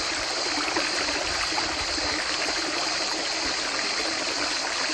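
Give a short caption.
Shallow creek water trickling and babbling over rocks, steady.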